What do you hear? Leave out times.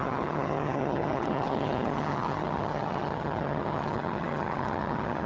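Steady city road-traffic noise, a continuous rush of passing cars.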